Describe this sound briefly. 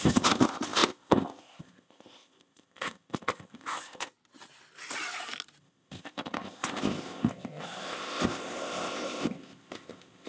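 Cardboard shipping case sealed with packing tape being cut open and its flaps pulled apart.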